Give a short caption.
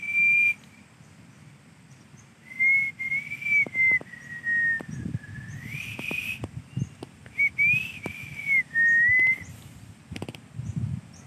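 A person whistling a slow tune.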